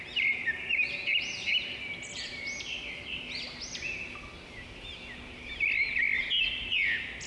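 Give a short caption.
Small birds singing in several bouts of rapid chirps and trills, over a faint steady hum.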